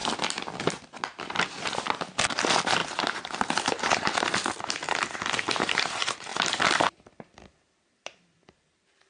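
Plastic mailing bag crinkling and crackling loudly as hands handle it, a dense rustle that stops abruptly about seven seconds in; a few faint taps follow.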